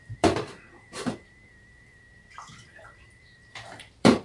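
Wet mouth sounds of eating soft roasted sweet potato and sipping a drink: a few short smacks and slurps, with a faint steady high tone behind them that stops near the end.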